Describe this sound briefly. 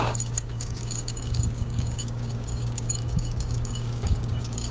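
Dog's collar tags jingling in quick, irregular clinks as its chest is scratched, with a few soft thumps from its hind foot on the wooden deck.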